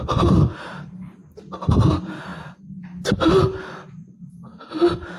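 A person's loud, sharp breaths, four of them about a second and a half apart, each forced out hard with a softer trailing breath after it.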